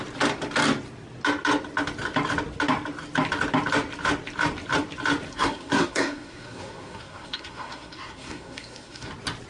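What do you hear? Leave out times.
Screwdriver backing the motherboard screws out of a computer's steel chassis: runs of rapid clicking and scraping, metal on metal, with short pauses between screws.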